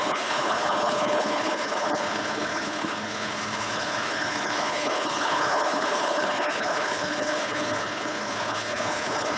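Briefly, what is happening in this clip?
Hoover Elite 350 upright vacuum cleaner, with a 5 amp motor, a seven-blade replacement fan and a red-bristle dual-row brush roll, running on carpet with a steady whine.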